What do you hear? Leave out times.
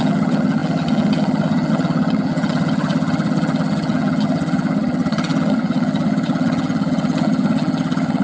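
Hand tractor's single-cylinder diesel engine running steadily with a rapid, even beat as the tractor drives along, hauling a rice thresher.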